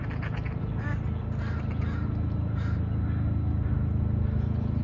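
Mallard ducks giving several short quacks over the first few seconds, above a steady low rumble of background noise.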